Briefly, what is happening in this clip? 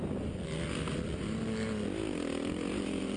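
Motocross dirt bike engine revving up and down as it is ridden hard over the track, heard close from a helmet-mounted camera.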